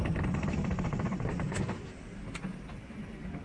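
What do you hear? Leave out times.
Class A motorhome's bedroom slide-outs retracting on their electric motors: a steady low hum with rapid clicking.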